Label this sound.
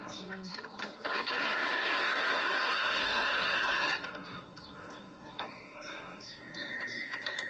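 fishing reel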